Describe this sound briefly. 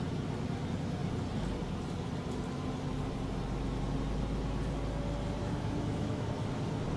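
MAN Lion's City G articulated city bus with ZF Ecolife automatic gearbox, heard from on board while driving: a steady diesel engine and drivetrain drone with a low rumble that comes and goes as the load changes.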